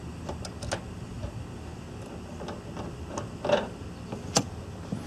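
Scattered light clicks and taps of brass fittings as a refrigerant service hose is unscrewed and taken off a valve-core removal tool on a mini-split's service port.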